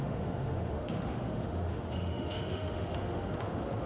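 Table tennis rally: the plastic ball clicking off the paddles and the table, one sharp click roughly every half second starting about a second in.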